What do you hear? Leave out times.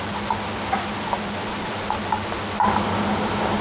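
Light, sharp clicks and taps at irregular intervals.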